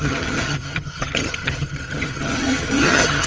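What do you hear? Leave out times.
Dirt bike engine revving up and down under load on a steep, rough hill climb, its pitch wavering with the throttle, over heavy low rumble and frequent knocks and rattles of the bike crossing ruts.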